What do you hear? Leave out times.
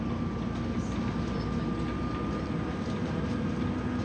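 Cabin sound of a Volvo B7RLE single-deck bus on the move.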